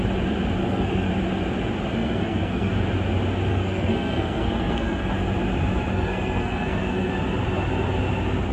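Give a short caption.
Mexico City Metro Line 2 rubber-tyred train running between stations, heard on board: a steady loud rumble with a low hum.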